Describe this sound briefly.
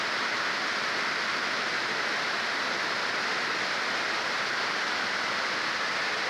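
Heavy rain falling, a loud, steady hiss that never lets up.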